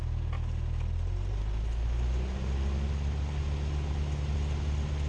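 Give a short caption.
The four-cylinder Lycoming engine of a Cessna 172R, heard from inside the cockpit.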